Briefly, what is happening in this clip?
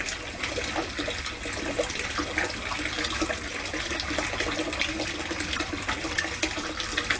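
Water running steadily and splashing into an 800-litre plastic koi tub, a continuous wash of small splashes and trickles.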